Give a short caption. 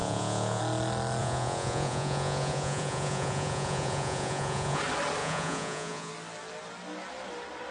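Twin-turbo billet Ford Coyote V8 drag-racing engine at full power, loud.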